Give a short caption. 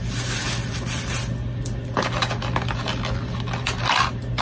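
Cardboard toy box and plastic packaging being handled and opened by hand: scattered clicks and scrapes.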